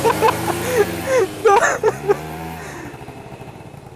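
Small scooter engine revved up and back down twice, then settling into steady running as the ride gets going. Short sharp yelping calls sound over it in the first two seconds.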